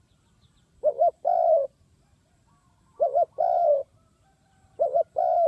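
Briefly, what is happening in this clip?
Spotted dove cooing.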